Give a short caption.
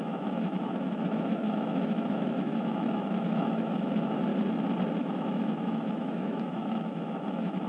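A steady, even rumbling drone, strongest in the low range, with no beats, strikes or changes in pitch.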